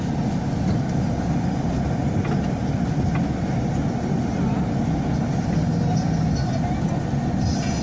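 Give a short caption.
Steady engine and road noise of a moving vehicle, heard from inside the cabin.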